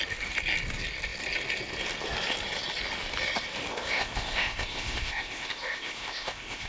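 Small ice-fishing reel being cranked to bring in a hooked fish on a bent rod, a fast steady clicking whir.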